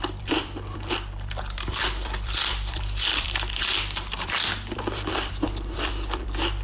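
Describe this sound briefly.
Close-miked crunching and chewing as a person eats, with crisp bites into raw green vegetable.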